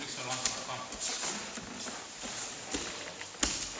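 Background voices in a large sports hall, with the dull footfalls of bare feet stepping on judo tatami mats and a short knock about three and a half seconds in.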